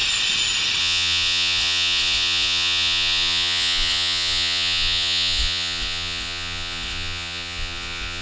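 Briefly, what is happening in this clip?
Leonardo AW139 helicopter's twin PT6C-67C turboshaft engines whining as the main rotor turns during start-up.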